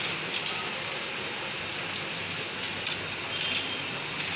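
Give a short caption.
A few light metallic clicks and clinks of tools and bicycle parts being handled.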